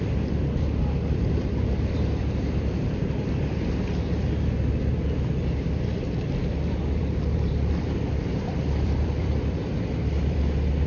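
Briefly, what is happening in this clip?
Waves washing and splashing against granite shoreline boulders, mixed with a steady low rumble of wind on the microphone.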